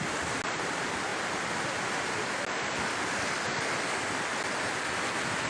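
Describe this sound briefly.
Flood-swollen river rushing steadily, a continuous even wash of fast, high water.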